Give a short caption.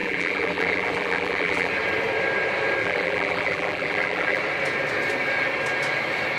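O-gauge model train running on its layout track: a steady rolling rumble of wheels and electric motor that does not let up.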